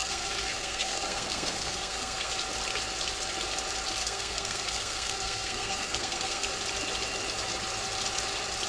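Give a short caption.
Steady wash of sea water with a constant faint hum underneath.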